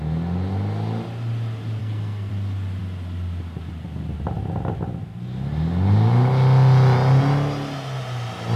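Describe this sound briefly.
Tuned Mercedes-Benz C200 (W205) turbocharged four-cylinder petrol engine through an Armytrix exhaust, revved in a string of quick blips with sharp pops between them.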